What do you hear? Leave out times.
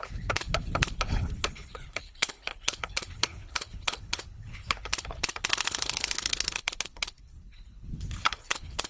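Pneumatic nail gun firing into plywood panels of a subwoofer box: many sharp shots in quick, uneven succession.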